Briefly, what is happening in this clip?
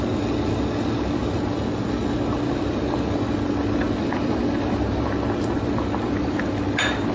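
Sugar syrup boiling in a steel pan with rasgulla balls cooking in it: a steady bubbling hiss over a low hum.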